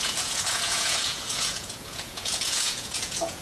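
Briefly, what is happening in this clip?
Dry bulgur wheat pouring into a pot with a rustling hiss.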